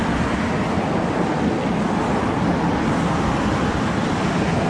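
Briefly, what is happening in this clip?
Boeing 737 MAX airliner's CFM LEAP-1B turbofans running at low taxi power as it lines up on the runway: a steady jet rumble and hiss, with wind noise on the microphone.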